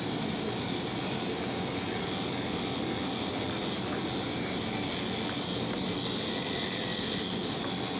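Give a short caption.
Electric pet grooming clippers running with a steady buzz while trimming a dog's face.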